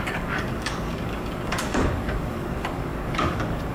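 Metal latches on the lid of a vacuum screen-printing exposure unit being fastened by hand: a few scattered sharp clicks and clacks, the loudest about one and a half seconds in.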